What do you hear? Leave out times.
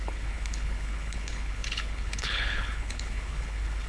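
Computer mouse and keyboard clicks.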